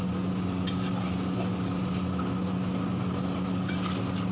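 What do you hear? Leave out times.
A steady mechanical hum that holds one low pitch throughout, with a few light clicks and scrapes of a metal spatula stirring chicken curry in a large kadhai.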